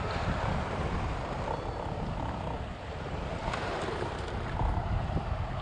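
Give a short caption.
Wind buffeting the microphone over water splashing and lapping against the hull of a small inflatable boat under way.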